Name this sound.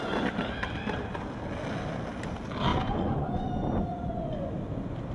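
cheering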